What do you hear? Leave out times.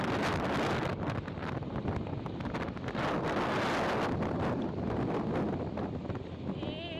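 Wind rushing over the microphone of a handheld camera on a moving motor scooter.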